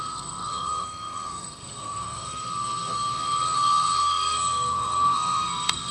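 Electric motor and propeller of a DW Foamies Juka 40-inch foam aerobatic RC plane whining in flight: a steady high-pitched drone that wavers slightly in pitch.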